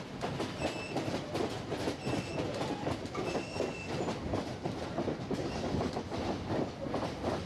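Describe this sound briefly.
Vintage railroad passenger coach rolling along the track, heard from aboard: a steady rumble full of small clicks as the wheels run over the rail joints. Brief high-pitched wheel squeals come several times.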